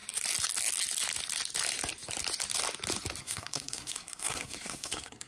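Plastic wrapper of an Allen & Ginter trading-card pack being torn open and crinkled by hand: a dense run of crackling and tearing, loudest about three seconds in, then thinning to a few scattered crinkles.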